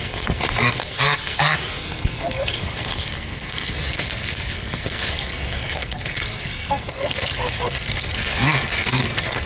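Chickens hiding in a bush give short, loud honking squawks: a burst of three or four about half a second in and another pair near the end, with softer wavering clucks between them. A couple of sharp clicks sound early on.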